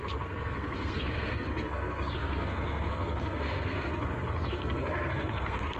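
Outdoor rural ambience: a steady low rumble with faint, short falling bird chirps every second or so.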